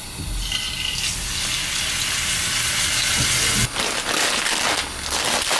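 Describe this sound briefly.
Cooking sounds.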